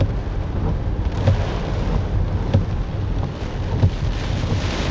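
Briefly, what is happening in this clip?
Heavy rain and gusting storm wind beating on a car, heard from inside the cabin.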